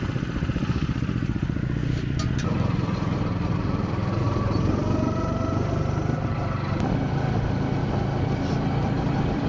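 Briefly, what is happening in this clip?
Rental go-karts' small gasoline engines running on the track, the driver's own kart loudest, its pitch rising and falling with the throttle.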